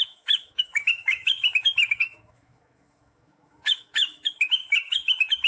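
Orange-spotted bulbul (cucak wilis) singing: two phrases of rapid chirping notes, each about two seconds long, with a pause of a second and a half between them.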